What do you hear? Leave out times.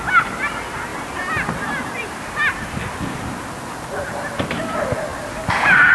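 Birds calling.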